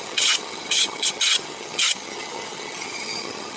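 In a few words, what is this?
spray paint can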